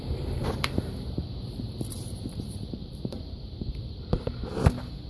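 Low steady hum with a few sharp clicks and knocks scattered through it, the loudest about four and a half seconds in.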